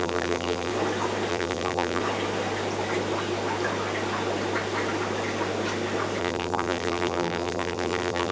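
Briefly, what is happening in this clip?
Aquarium filter pump running: a steady low hum under a constant wash of moving water, with a few faint clicks here and there.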